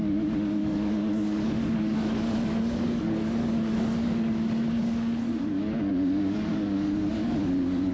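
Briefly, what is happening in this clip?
Kawasaki single-cylinder dirt bike engine pulling hard at high revs down a straight, ridden from the saddle.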